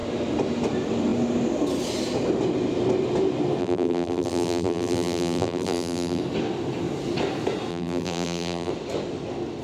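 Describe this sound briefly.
JR West 117 series four-car electric train pulling out and moving away: traction motor and wheel rumble that fades steadily.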